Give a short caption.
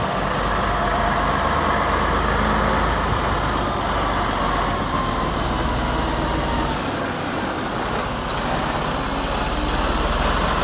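Heavy Mercedes-Benz tractor unit's diesel engine running steadily as it slowly pulls a loaded low-loader trailer past.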